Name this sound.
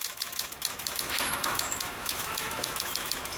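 typing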